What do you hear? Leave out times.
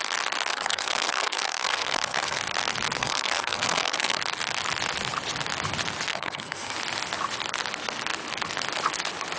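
Light rain, a sprinkle, falling on an umbrella held just over the microphone: a dense, steady spatter of many small drops.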